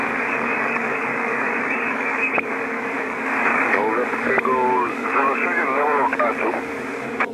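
Aircraft radio reception over the cockpit audio: a steady, thin static hiss with an air traffic controller's garbled reply coming through about halfway in. The low steady hum of the Kodiak 100's turboprop engine runs underneath.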